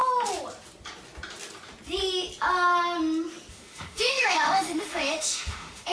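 A young girl's wordless singing in three short phrases, with long held notes.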